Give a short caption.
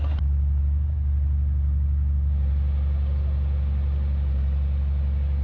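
Heavy earthmoving machine's diesel engine running steadily with a deep low hum.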